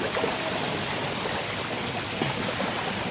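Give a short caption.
Swimming-pool water splashing and trickling steadily.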